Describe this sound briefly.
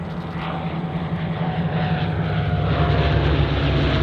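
Three WWII piston-engined fighters, a Supermarine Spitfire, a Hawker Hurricane and a P-51 Mustang, flying past in close formation on their V12 engines.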